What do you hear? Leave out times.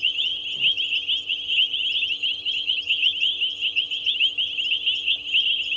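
Dense night chorus of calling insects: a continuous high-pitched trilling, with fainter, higher buzzes from other insects coming and going.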